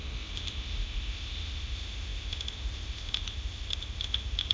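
Scattered light clicks of a computer mouse, a small cluster about a second in and several more in the last two seconds, over a steady low hum.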